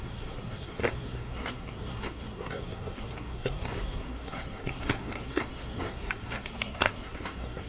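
Crispy fried chicken being chewed close to the microphone: irregular crunches of the battered crust, a few sharper than the rest.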